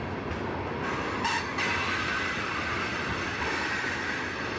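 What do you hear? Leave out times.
Loaded coal hopper cars rolling past on a curve as the train climbs the grade: a steady rumble of steel wheels on rail, with sharp clicks at the rail joints.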